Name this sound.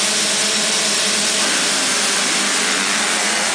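motocross bikes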